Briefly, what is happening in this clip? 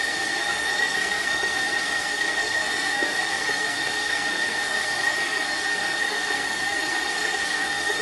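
Electric stand mixer running steadily, its motor giving a constant high whine over a whirring hum.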